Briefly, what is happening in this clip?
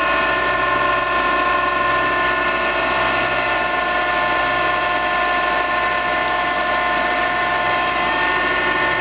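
Mollart A175 CNC twin-spindle gun drill running.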